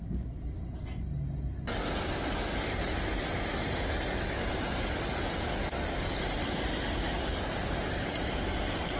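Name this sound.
flowing water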